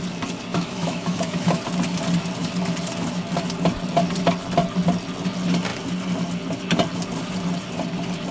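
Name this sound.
stand mixer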